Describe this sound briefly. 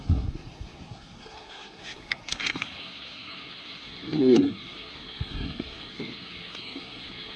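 Chicken pieces sizzling in a metal pot on the stove, a steady hiss, with a metal spoon stirring and scattered clinks and knocks of the spoon against the pot and bowl.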